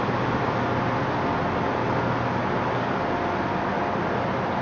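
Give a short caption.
Steady railway-station platform ambience: an even rushing noise over a constant low hum, with diesel trains running in the distance.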